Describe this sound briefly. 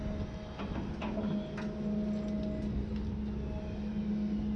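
John Deere 210G excavator running under hydraulic load, with a steady engine hum, a higher whine and scattered clicks and rattles of dirt and rock.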